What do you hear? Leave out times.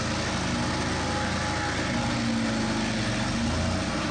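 Bandit tracked stump grinder's engine running while its cutting wheel grinds down an oak stump.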